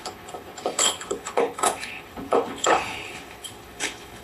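Metal clinking and clicking of a socket wrench and spark plug against the outboard's cylinder head: a run of sharp clinks with a short metallic ring, loudest a little before three seconds in.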